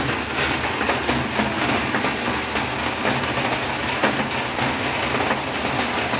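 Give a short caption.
Turon (sugared banana rolls) frying in hot oil, a steady sizzle with constant fine crackling.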